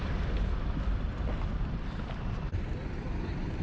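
Outdoor street ambience: a steady low rumble of traffic on the road alongside.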